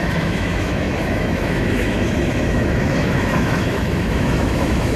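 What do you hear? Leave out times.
Freight train cars rolling past, a steady noise of steel wheels on the rails.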